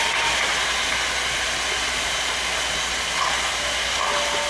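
Steam locomotive standing with a steady hiss of steam, broken by a few short sharp knocks: two close together near the start and two more in the second half.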